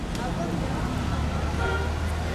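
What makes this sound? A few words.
vehicle horn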